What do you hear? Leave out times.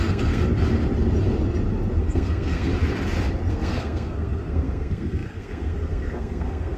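Container wagons of a long freight train rolling past: a steady rumble of steel wheels on rail.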